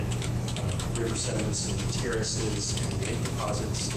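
Computer keyboard typing, a run of light clicks, under a man lecturing in the room, with a steady low hum.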